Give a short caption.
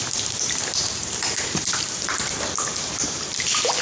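Irregular drips and small clicks in a cave, like water dripping onto rock, mixed with steps on a wet, stony floor.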